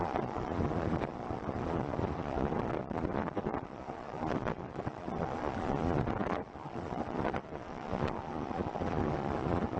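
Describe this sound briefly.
Storm wind rushing hard over the microphone, loud and unbroken, with frequent short buffeting knocks as gusts hit it.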